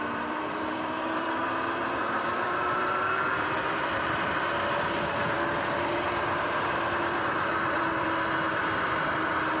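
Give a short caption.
Sur-Ron X electric dirt bike's motor and drivetrain whining while riding, several steady tones that drift gently up and down in pitch with speed, over a continuous rush of wind and tyre noise.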